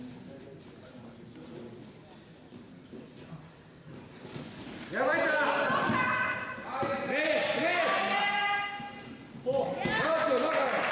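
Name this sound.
shouting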